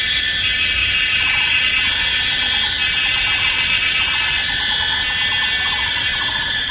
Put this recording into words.
In the woods, Cicadas cry, Bird sounds, Zoom H2n MS+XY